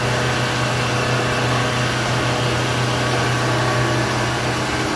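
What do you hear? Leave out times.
Bridgeport vertical milling machine running, its spindle motor fed from a variable frequency drive.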